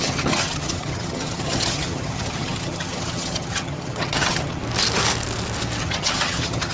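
Paper and cardboard rustling in short bursts as parchment paper is tucked over cakes and paperboard cake boxes are handled and folded shut, over a steady low hum.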